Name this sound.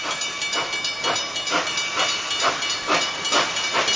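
steam locomotive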